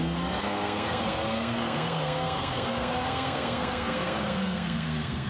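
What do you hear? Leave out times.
Off-road 4x4's engine revving hard under load as it climbs out of a deep dirt hole, the revs swinging up and down.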